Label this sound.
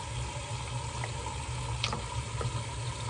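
water tap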